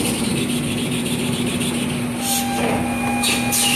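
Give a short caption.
Kitchen towel paper rewinding line running: a steady machine hum with several constant whine tones and a high hiss.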